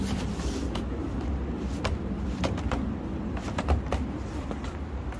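Dark tent fabric being unrolled and handled on a wooden deck: scattered light clicks and taps, most of them between about one and a half and four seconds in, over a low steady rumble.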